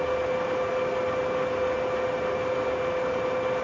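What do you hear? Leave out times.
Colchester Triumph 2000 geared-head centre lathe running under power with its chuck spinning: a steady mechanical hum with a constant pitched tone from the 7.5 hp motor and headstock.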